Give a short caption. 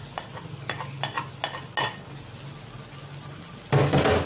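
A metal utensil tapping and scraping against a plate, a run of light clinks as fried egg strips are pushed off into a pan of soup, over a low steady hum.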